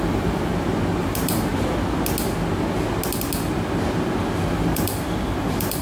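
Groups of two or three quick plastic clicks from a computer mouse, about once a second, over a steady low hum.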